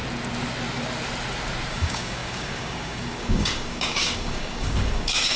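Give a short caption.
Greens sizzling faintly in a hot stainless skillet.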